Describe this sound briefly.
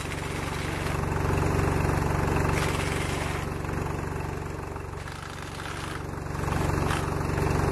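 Hydraulic floor jack being pumped and wheel work: irregular metallic clicks and clanks.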